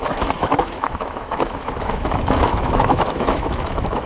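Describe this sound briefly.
Mountain bike descending a rough, rocky dirt trail: tyres crunching over dirt and stones, with the frame and chain rattling and knocking over the bumps.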